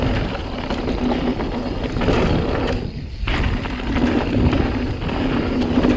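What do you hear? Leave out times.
Mountain bike descending fast over loose, rocky dirt: tyres crunching and rolling on gravel, with frequent rattles and knocks from the bike over rocks and roots, under wind rushing over the camera microphone.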